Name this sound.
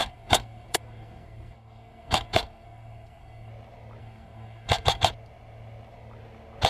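airsoft gun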